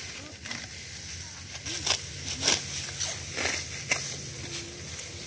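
Hand sickles cutting through dry wheat stalks: a series of crisp crunching cuts at irregular intervals, with dry straw rustling as the stalks are gathered.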